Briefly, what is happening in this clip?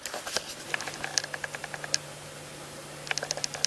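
Two clusters of faint, quick light clicks and ticks from a handheld camera being handled and moved, over a faint steady low hum.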